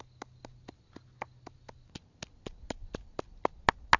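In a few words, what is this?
grinding stone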